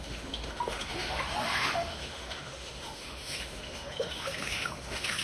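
Water poured from a plastic basin, splashing and trickling over a freshly plucked whole chicken on a concrete slab as the soap is rinsed off, a little louder about one and a half seconds in and again near the end.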